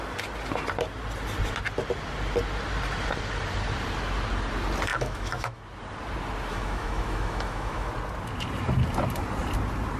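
Scattered clicks and knocks of hands working on plastic and metal parts in a small car's engine bay, over a steady low outdoor rumble. The sound drops off abruptly about five and a half seconds in, then the rumble and occasional knocks resume.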